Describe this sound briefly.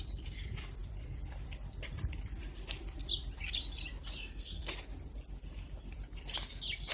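Small birds chirping in two short bursts, over crackling steps on dry twigs and leaf litter and a steady low rumble.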